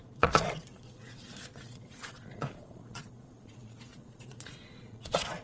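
Knife chopping Napa cabbage on a wooden cutting board: two sharp knocks just after the start and another near the end, with quiet rustling and small clicks of the leaves between.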